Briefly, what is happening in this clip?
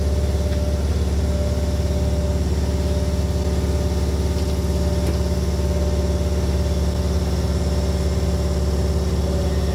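Mizuma Railway 1000 series electric train standing at a station, its onboard equipment giving a steady low hum.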